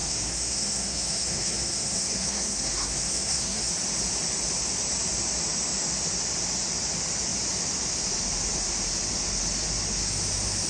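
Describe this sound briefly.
Steady high-pitched insect chorus droning without a break.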